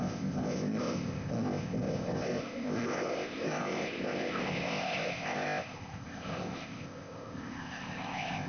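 Engine of a small off-road 4x4 revving up and down over and over as it climbs a muddy rut under load, then running steadier and lower for the last few seconds.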